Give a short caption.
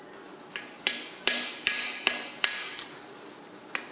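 Hammer tapping a screwdriver held against a cylinder liner of a Perkins tractor engine block, driving it down between liner and block to loosen the stuck liner.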